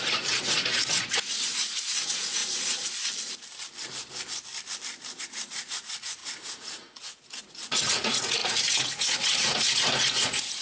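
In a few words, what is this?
scrub brush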